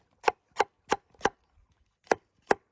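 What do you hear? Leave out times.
Cleaver-style knife chopping through a porcini mushroom onto a wooden cutting board.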